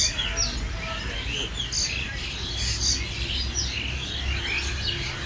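Several small birds chirping and twittering in quick, overlapping short high calls, over a steady low rumble.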